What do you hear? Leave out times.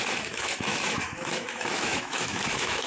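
Crinkling of a Lay's potato chip bag, the metallised plastic rustling and crackling in irregular bursts as a hand rummages inside to pull out chips.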